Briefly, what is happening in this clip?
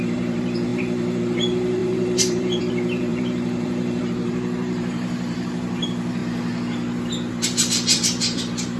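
Microwave oven running with a water-filled balloon heating inside: a steady electrical hum throughout.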